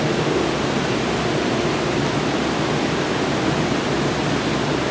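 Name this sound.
noise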